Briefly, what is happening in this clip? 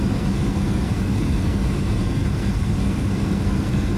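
Cabin noise of a Boeing 737-700 on final approach, heard from inside the cabin over the wing: its CFM56 turbofan runs steadily under a strong low rumble of engine and airflow, with a steady low hum.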